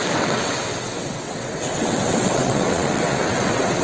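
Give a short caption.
Small waves breaking and washing up a sandy beach.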